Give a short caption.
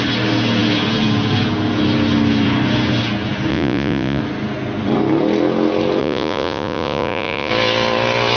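500 cc methanol-burning speedway motorcycle running hard around an oval dirt track. The engine's pitch drops and climbs again several times as the rider shuts off and reopens the throttle through the corners.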